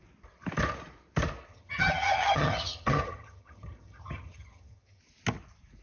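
A few sharp knocks, the first about half a second in and the last near the end, with a longer rough noisy sound in the middle.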